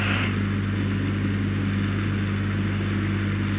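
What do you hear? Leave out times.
Steady electrical hum from the camera's audio, with a handful of short, spread-out hisses over it.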